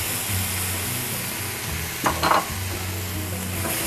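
Steady sizzling of sausage, prawns and vegetables frying in a stainless steel sauté pan as chopped tomatoes are tipped in, then stirred with a wooden spoon, a little louder near the end.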